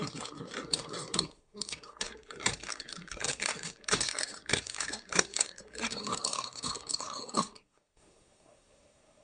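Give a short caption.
Rusty Boston hand-crank pencil sharpener being worked by hand.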